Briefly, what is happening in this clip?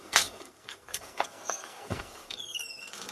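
A wooden cabin door with a metal hook latch is unhooked and opened: sharp clicks and knocks.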